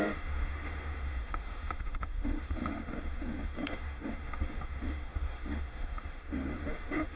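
Dirt bike engine revving up and down over and over as the throttle is opened and closed, with a constant low rumble underneath and scattered knocks and rattles from the bike, one sharp one about halfway through.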